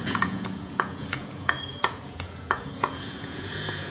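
Pot of chicken gravy sizzling on the heat as green chili paste is tipped and scraped in from a ceramic bowl, with a run of sharp clicks and taps, about three a second.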